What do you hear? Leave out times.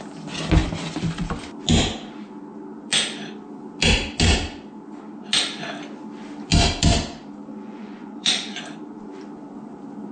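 Wooden spoon stirring risotto in a stainless steel pan, knocking and scraping against the pan in irregular clicks over a steady low hum.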